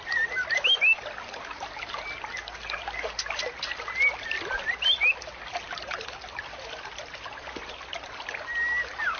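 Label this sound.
white-rumped shama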